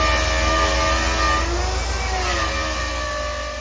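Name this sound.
motor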